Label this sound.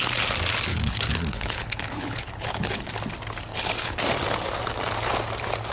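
handling noise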